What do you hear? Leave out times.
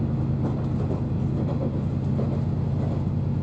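KiHa 40 diesel railcar under way, heard from inside the passenger cabin.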